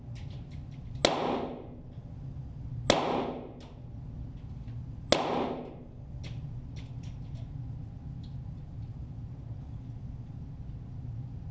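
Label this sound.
pistol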